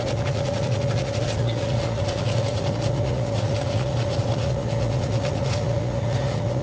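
A cloth rubbing thermal compound off a laptop video card's circuit board, faint irregular scratchy strokes over a steady background hum.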